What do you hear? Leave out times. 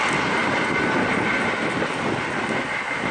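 Empty steel coal hopper cars of a freight train rolling past, their wheels clicking rhythmically over the rails, the sound slowly fading as the train moves away.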